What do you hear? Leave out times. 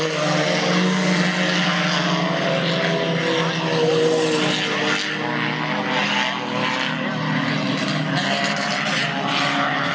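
Several junior sedan race cars' engines running at speed as the cars lap, the engine notes wavering up and down continuously.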